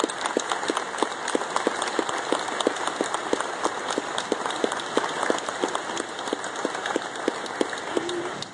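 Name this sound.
applause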